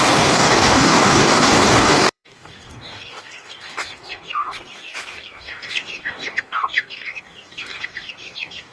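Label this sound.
chicken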